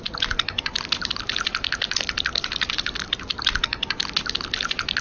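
Rubber suction cups squelching against window glass: a fast, uneven stream of small wet clicks and pops, what good mac and cheese sounds like.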